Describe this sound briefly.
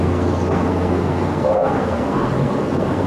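A steady low hum.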